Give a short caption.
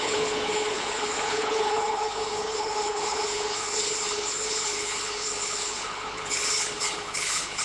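Trains running past on the track: a steady rumble of wheels on rail.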